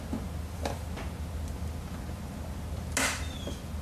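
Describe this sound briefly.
Vinyl-wrapped plastic side grill insert being pressed into a BMW M4's front fender vent, its clips snapping into place.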